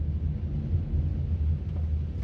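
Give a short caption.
Steady low rumble of a car driving on a wet road, heard from inside the cabin: engine and tyre noise, with a few faint clicks.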